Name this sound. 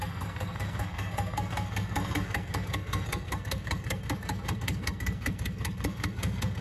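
diesel engine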